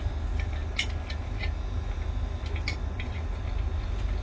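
Scattered light clicks and ticks from hands working the plastic humidifier bottle screwed under an oxygen flow meter, over a steady low hum.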